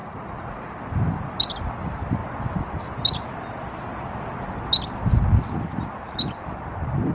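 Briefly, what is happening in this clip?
California ground squirrel giving its alarm chirp.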